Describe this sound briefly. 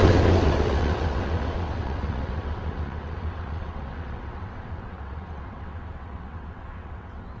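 Amtrak Talgo passenger train passing close on jointless rail.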